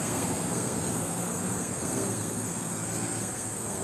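Steady low rumble of street traffic, mixed with wind buffeting the phone's microphone.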